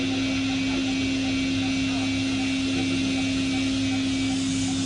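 Roku-Roku Sanyo HC-658 vertical machining center running under power: a steady hum at one mid pitch with a hiss above it, unchanging throughout.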